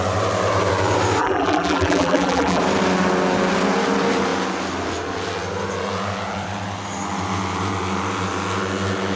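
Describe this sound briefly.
Propellers of a multirotor manned flying platform droning steadily, growing louder as it approaches.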